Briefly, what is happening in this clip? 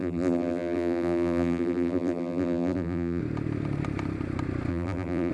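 Asian Beast 250 dirt bike engine, loud, under way.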